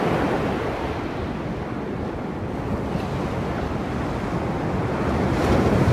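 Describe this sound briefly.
North Sea surf breaking on a sandy beach.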